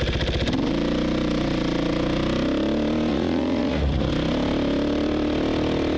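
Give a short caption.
Dirt bike engine revving up and down continuously as it is ridden along a rough trail, loud throughout, with a few sharp clicks along the way.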